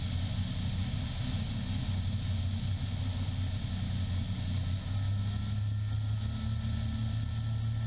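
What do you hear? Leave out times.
DAR Solo ultralight aircraft's engine and propeller droning steadily in flight, with air rushing past the strut-mounted microphone.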